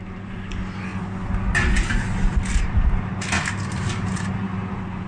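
Metal baking tray being slid onto an oven shelf: a few sharp clanks and knocks with a scraping rumble between about one and a half and four seconds in, over a steady low hum.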